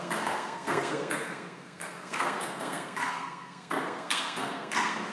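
Table tennis ball struck back and forth in a rally: a quick, uneven series of sharp clicks off bats and table, a stroke about every half second, some with a short ringing ping.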